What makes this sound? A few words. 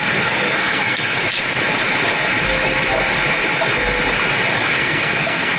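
hiss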